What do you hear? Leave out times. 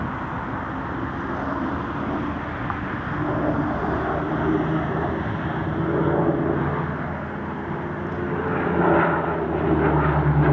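Supermarine Spitfire's V12 piston engine droning through a display pass.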